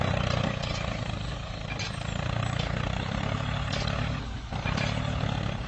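Tractor engine running steadily at an even pitch, a low drone with a hiss over it, dipping briefly near the end.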